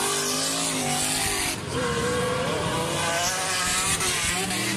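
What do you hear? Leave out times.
Several stock car engines racing on a dirt track. Their pitch rises and falls as the cars accelerate, lift off and pass in a pack.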